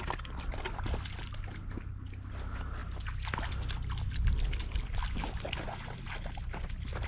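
Footsteps pushing through dry grass and brush cover: a steady run of rustling and crackling, with a steady low rumble underneath.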